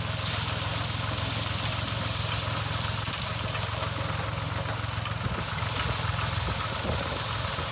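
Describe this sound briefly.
Massey Ferguson tractor's diesel engine running steadily under load, driving an inter-row rotovator that churns the soil. A few sharp ticks stand out above the steady hum.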